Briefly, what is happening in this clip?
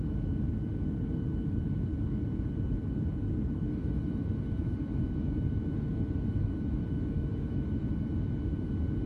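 Steady cabin noise inside a Boeing 737-700 on approach: a deep rush of airflow and its CFM56-7B jet engines, with two faint steady high tones and a lower hum that fades in and out.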